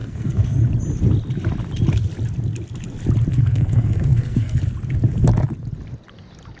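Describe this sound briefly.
Wind buffeting the microphone with light splashing of stream water.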